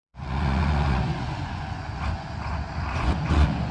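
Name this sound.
tractor engine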